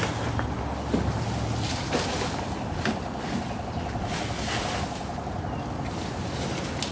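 Outdoor ambience with wind rumbling on the microphone of a handheld camera, a few sharp handling clicks, and a faint steady hum for a few seconds past the middle.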